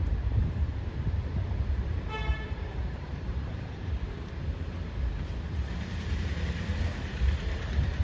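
Steady low rumble of city street traffic, with a short horn toot about two seconds in.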